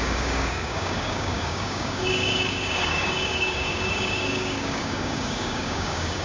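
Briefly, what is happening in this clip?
Street traffic noise with a steady low engine rumble.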